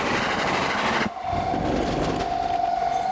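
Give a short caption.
Railway level-crossing warning alarm ringing as a steady tone.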